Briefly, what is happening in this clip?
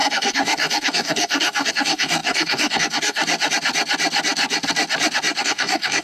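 Small saw blade of a Boker Tech Tool Carbon 4 multitool sawing through a wooden board with rapid, even back-and-forth strokes.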